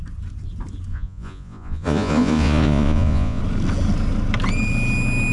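Boat's outboard motor starts about one and a half seconds in and settles into a steady run. A steady high beep comes in near the end.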